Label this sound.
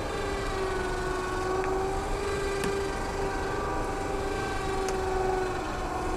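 utility vehicle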